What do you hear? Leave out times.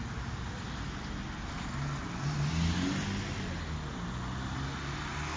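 Road traffic.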